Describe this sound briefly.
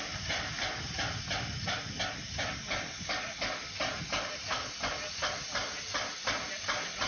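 Narrow-gauge steam locomotive letting off a loud, steady hiss of steam.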